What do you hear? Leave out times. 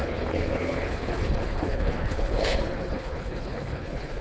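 A 250 cc single-cylinder motorcycle engine running on the move, with road and wind noise.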